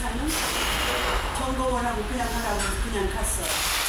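A woman breathing hard through her mouth while straining through tricep press reps: two hissing breaths out, about three seconds apart, with low strained voice sounds between them.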